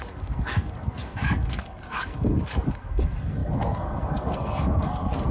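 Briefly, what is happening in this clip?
A person and a dog walking on asphalt: irregular footsteps and scuffs.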